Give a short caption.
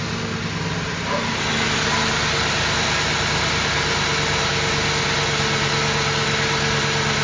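A few clicks.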